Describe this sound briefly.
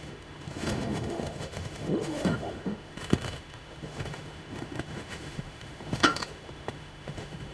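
Wood campfire crackling under a grill.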